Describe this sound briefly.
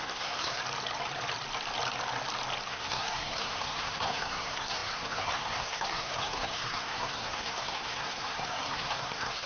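Small tabletop fountain running: water pours from a tipped terracotta pot and trickles and splashes steadily over stones into a pebble-filled basin.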